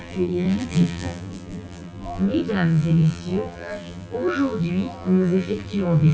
Spiez nach Goppenstein
Fahrt im Zug nach Goppenstein
Spiez, Schweiz, 11 July 2011, 19:15